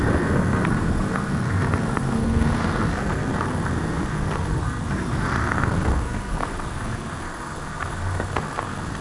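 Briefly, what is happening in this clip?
The propeller hum of a distant electric RC Cap 232 aerobatic plane, driven by a 1150 kV brushless motor with a 9x4 prop.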